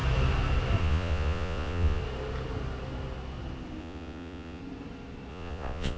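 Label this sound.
motor scooter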